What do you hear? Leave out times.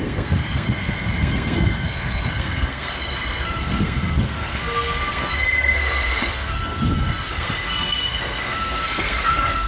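New York City Subway R32 train passing close by, wheels rumbling on the rails, with high-pitched wheel squeals that come and go.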